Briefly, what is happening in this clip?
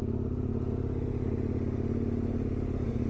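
KTM 1090 Adventure R's V-twin engine running under way.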